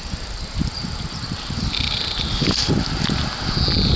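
Low, irregular rumbling noise on the camera microphone as the camera is carried and swung round, growing heavier in the second half. A faint, high, steady chirring of insects joins about halfway through.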